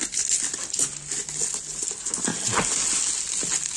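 Trading cards and their packaging being handled: scattered light taps and clicks with soft rustling as a box of cards is shifted and opened.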